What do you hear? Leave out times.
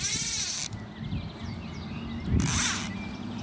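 A fly reel's click-and-pawl ratchet buzzing as line is pulled off it.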